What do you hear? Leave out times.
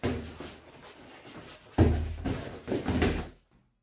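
Boxing gloves thudding as punches land on guards and bodies in heavyweight sparring, an irregular run of knocks and blows.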